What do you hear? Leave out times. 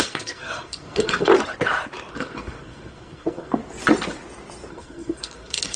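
A woman's pained gasps and wordless groans as she suffers the burn of a hot pepper.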